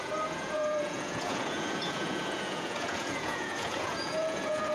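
Automated side-loader garbage truck, natural-gas powered, running while its hydraulic arm lifts a wheelie bin and tips it into the hopper, with clattering and a few short high tones.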